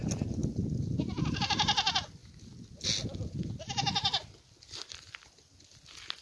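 Goats bleating: a quavering bleat about one and a half seconds in and a shorter one about three and a half seconds in. A low rumble underneath fades out about two seconds in, leaving faint scattered clicks.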